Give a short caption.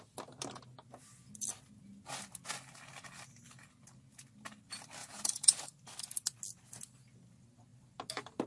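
Irregular metallic clicks and clinks of a wrench working on the clutch master cylinder fittings in a pickup's engine bay, over a faint low hum.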